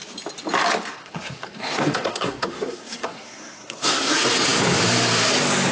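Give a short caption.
Older car's engine: short clicks and handling noises.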